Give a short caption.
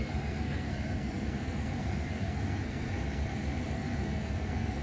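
Steady low machine rumble with a faint hum underneath, unchanging throughout.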